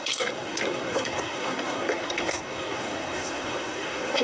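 Wrenches clicking and clinking against a steel lathe chuck and its nut as the chuck is tightened onto the mandrel: scattered sharp metal taps, a handful over a few seconds.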